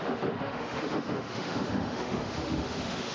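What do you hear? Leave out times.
Heavy thunderstorm downpour hissing steadily.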